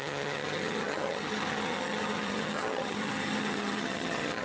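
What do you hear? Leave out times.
Tuned Piaggio 180 LC two-stroke scooter engine, breathing through an expansion-chamber pipe, running hard at high revs on a roller dyno.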